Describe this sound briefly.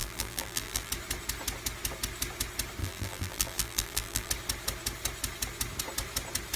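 Lister D single-cylinder stationary petrol engine running steadily, a fast even beat of firing strokes, while driving a belt to a pulley wheel.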